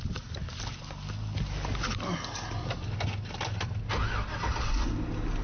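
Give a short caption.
Clicks, knocks and rattles as someone climbs into a pickup truck's cab and handles the door and fittings, over a low steady vehicle rumble.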